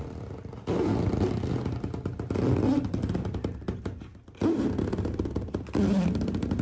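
Thick plastic wrapping on a rolled, vacuum-packed mattress crackling and rustling loudly as it is cut open and pulled off, with a short break about four and a half seconds in.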